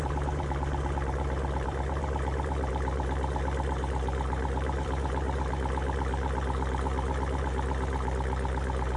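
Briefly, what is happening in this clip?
2019 Dodge Challenger's V8 started by remote start.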